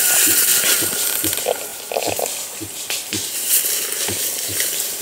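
Leaves and ferns rustling as a person crouches and works at the ground in dense undergrowth, with soft, evenly spaced thumps about twice a second.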